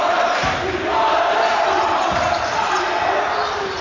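A basketball bouncing on a hardwood gym floor during live play, a few low thumps over the steady murmur of a gym crowd.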